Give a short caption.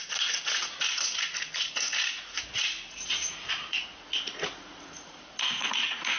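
Pepper mill grinding pepper over the dish in quick crunching clicks.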